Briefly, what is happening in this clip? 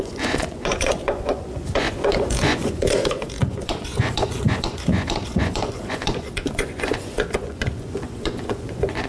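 A hand ratchet clicks in short runs as the throttle body's 12mm bolts are loosened.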